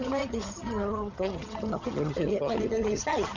Walk Three: Clearing Efford Valley
Plymouth, UK, 4 October